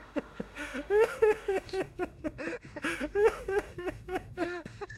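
Laughter: a continuous run of short, high-pitched giggles.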